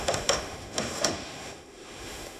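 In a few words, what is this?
saw blade guard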